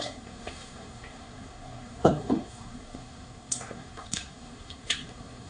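A man sipping beer from a glass and swallowing, then a few faint, wet mouth clicks and smacks as he tastes it.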